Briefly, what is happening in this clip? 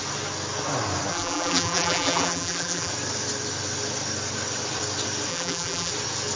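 Shower running.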